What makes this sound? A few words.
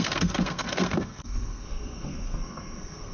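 insects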